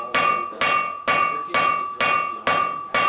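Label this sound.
hammer on anvil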